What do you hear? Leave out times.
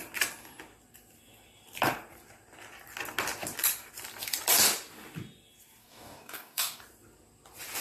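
Irregular clicks and crackles of a thin plastic takeaway cup and a cardboard box insert being handled, as the cup is worked out of its holder and opened.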